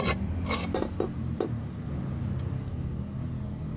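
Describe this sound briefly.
Metal spoon clicking and scraping on slate plates of food.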